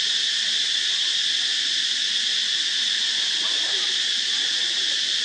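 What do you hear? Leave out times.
Steady chorus of insects, a continuous high-pitched buzz that holds level and unbroken throughout.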